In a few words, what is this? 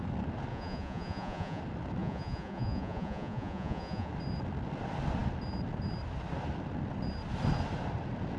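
wind noise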